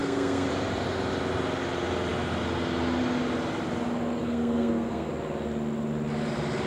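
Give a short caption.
An aircraft engine drones steadily, its pitch drifting slowly up and down.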